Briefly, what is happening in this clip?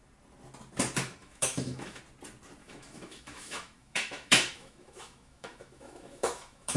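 Metal hockey card tins being handled and opened on a glass counter: scattered sharp clicks and knocks of tin and lid.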